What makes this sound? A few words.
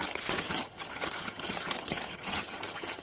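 plastic packaging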